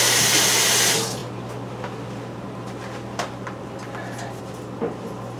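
Kitchen sink faucet running full while hands are washed after handling raw meat, shut off suddenly about a second in. A few light clicks follow.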